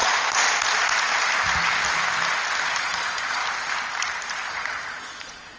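Audience applause: one person's loud, close hand claps, about three a second, stop about a second in, and the rest of the clapping dies away gradually over the next few seconds.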